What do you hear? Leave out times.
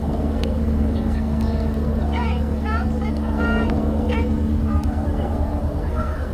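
A steady, low mechanical drone like a motor running.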